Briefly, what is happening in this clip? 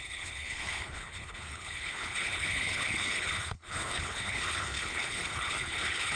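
Wind buffeting a body-worn camera's microphone as a steady low rumble.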